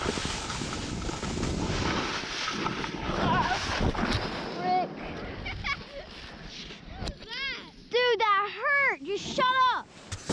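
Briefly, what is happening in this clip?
Snowboard sliding and scraping over snow, with rough wind and rushing noise on the camera microphone and scattered scrapes and knocks.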